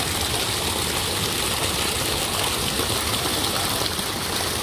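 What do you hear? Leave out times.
Warm sulphur-spring water gushing steadily out of the open end of a rusty metal pipe, a full, even rush of pouring water.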